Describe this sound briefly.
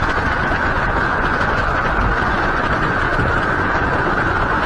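Steady, even rushing noise from a city camera's microphone, a constant hiss with a low rumble beneath, with no distinct events.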